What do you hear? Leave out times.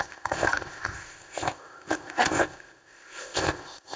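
Irregular crackling and rustling of dry fallen leaves, with scattered small knocks, as someone crouches and rummages through litter on the forest floor.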